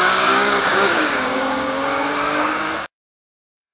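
Rally car engine revving hard on a tarmac stage, its pitch rising and falling through gear changes, with tyre and road noise. The sound cuts off suddenly about three seconds in.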